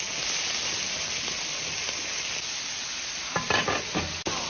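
Shredded cabbage and pork sizzling in hot oil in a large wok, with a few quick scrapes and clatters of the spatula against the wok about three and a half seconds in, the last a sharp click.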